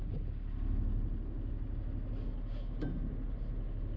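Boat engine running steadily with a low rumble, and three short clicks about two and a half to three seconds in.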